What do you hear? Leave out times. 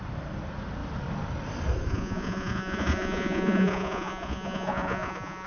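Nissan Navara ute driving slowly.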